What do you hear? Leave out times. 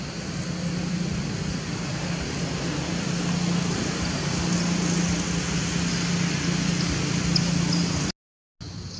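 A steady low motor drone with a constant hum.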